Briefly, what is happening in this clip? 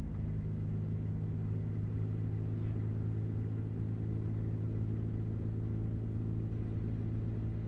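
Steady drone of a car's engine and road noise heard inside the cabin while driving at an even speed.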